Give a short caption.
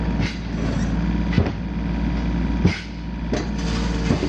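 2014 John Deere 27D mini excavator running, its Yanmar 3TNV88 diesel humming steadily under many sharp knocks and clanks from the working machine.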